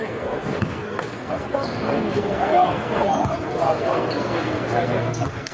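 Several players' voices talking over one another in a gym, with a few sharp thuds of a basketball bouncing on the court.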